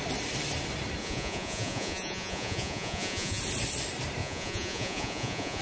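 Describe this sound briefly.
Indian Railways goods train of covered box wagons rolling past at close range: a steady rumble of steel wheels on rail, with irregular sharp clanks from the wagons.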